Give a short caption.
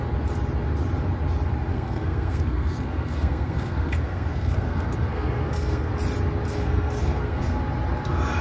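Blackland Dart double-edge safety razor scraping through lathered stubble in many short strokes, over a steady low hum.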